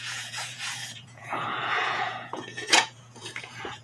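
Hand rubbing a small wooden cuckoo-clock part, a dry rasping rub that is loudest around two seconds in. A sharp knock comes about three seconds in, followed by a few light clicks.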